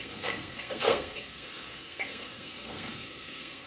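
Seasoned meat sizzling steadily in a hot pan on a gas stove, with a few light knocks of the pan or a utensil in the first second or so.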